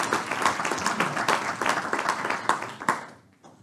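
Audience applause, many hands clapping, which dies away about three seconds in with a few last claps.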